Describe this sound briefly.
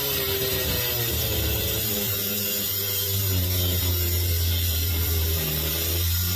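Angle grinder switched on.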